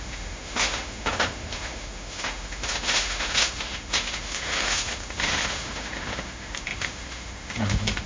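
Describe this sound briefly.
Pot of instant-ramen broth boiling, bubbling and popping with irregular crackles.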